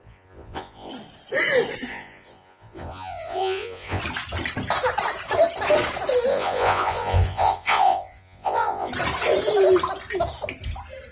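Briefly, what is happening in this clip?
Babies laughing and babbling.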